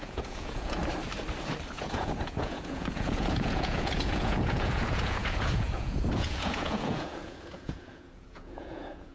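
Mountain bike running fast down a dirt woodland trail: tyres rumbling over dirt and roots, the bike rattling and knocking, and wind buffeting the microphone. The noise drops away about six and a half seconds in as the bike slows, with one sharp knock about a second later.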